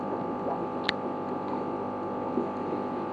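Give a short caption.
Steady electrical hum with several held tones over a rough, fluttering background.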